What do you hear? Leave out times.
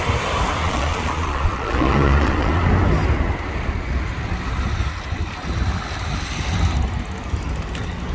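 Road traffic going by on a city street, with a steady low wind rumble on a moving microphone.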